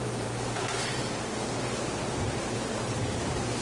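Classroom room tone: a steady hiss with a low electrical hum underneath, and a single sharp click about half a second in.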